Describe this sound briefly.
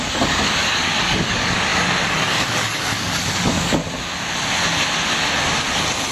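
Heavy rain falling steadily, with vehicles driving through the flooded intersection and their tyres hissing on the wet road.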